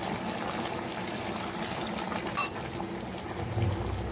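Chicken curry simmering in an open pressure cooker, a faint, steady bubbling, with a single sharp clink about two seconds in. A low hum joins near the end.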